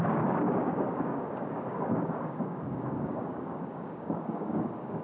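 Rumble of a close thunderclap dying away over the first second or so, over steady heavy rain.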